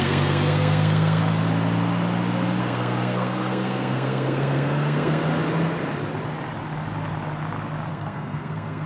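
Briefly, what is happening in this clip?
Sports car engines as cars drive off one after another.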